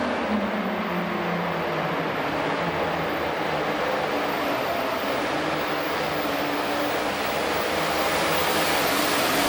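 Case IH MX270-bodied super farm pulling tractor's diesel engine at full power dragging a weight-transfer sled, revving up at the launch and then running flat out at a steady level, a little louder near the end.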